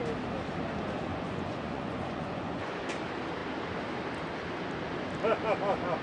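Steady rushing of waterfalls pouring into a lake, with a few short pitched calls near the end.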